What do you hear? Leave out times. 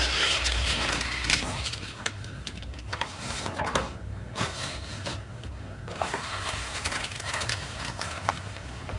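Diamond-painting canvas cover paper being peeled off the glued canvas and handled: irregular rustling and crinkling with a few short clicks, as hands lift it and smooth the canvas.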